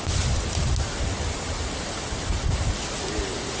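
Rustling and flapping of a 3D leafy-suit camouflage jacket as it is pulled on, with a few sharp clicks in the first second and low thuds in the first second and again past the middle.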